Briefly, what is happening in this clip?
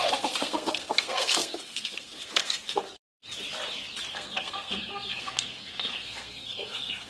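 A flock of chickens clucking and calling at feed.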